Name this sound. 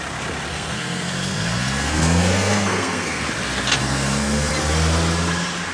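car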